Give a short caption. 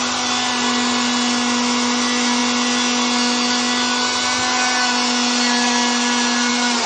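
Electric mixer grinder running steadily, its motor blending a wet mint and coriander chutney in a stainless steel jar.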